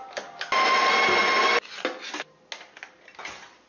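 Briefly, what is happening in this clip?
Breville espresso machine running in two short edited bursts.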